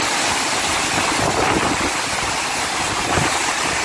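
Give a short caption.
Steady rushing roar of a mud-laden mountain river in flood.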